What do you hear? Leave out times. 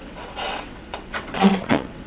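Irregular clicks and knocks of a corded desk telephone being handled and dialled.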